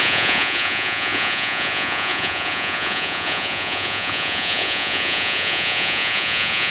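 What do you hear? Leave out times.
Model railway locomotive running along the layout track: a steady whirring hiss of motor and wheels on the rails.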